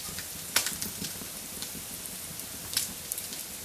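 Wood fire burning faintly, a low steady rush broken by a few sharp crackles, the loudest about a second in and another near three seconds.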